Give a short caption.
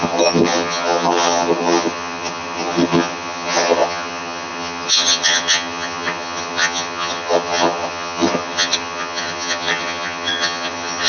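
Sparse small metallic clicks and scrapes as the clamp bolts and clamp pads of a Jackson guitar's Floyd Rose locking nut are unscrewed and lifted off by hand.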